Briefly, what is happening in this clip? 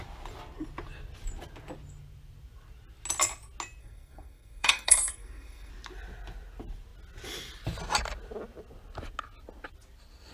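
Metal hand tools clinking and clattering as they are handled and set down.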